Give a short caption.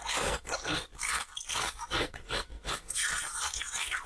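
Hard ice being bitten and chewed: a dense, unbroken run of sharp crunches and crackles.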